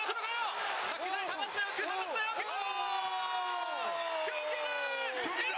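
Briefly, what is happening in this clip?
Men yelling excitedly in rapid rising-and-falling shouts.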